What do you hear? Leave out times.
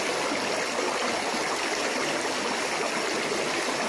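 Shallow stream flowing over rocks: a steady, even sound of running water.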